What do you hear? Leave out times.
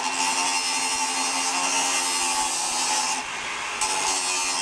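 Angle grinder cutting into a steel vehicle chassis.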